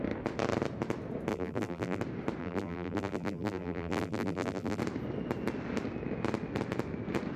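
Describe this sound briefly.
Fireworks display.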